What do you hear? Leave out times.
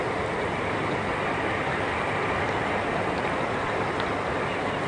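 A steady rushing noise with no tones or rhythm in it.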